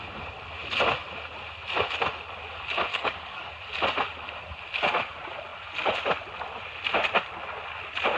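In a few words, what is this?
water splash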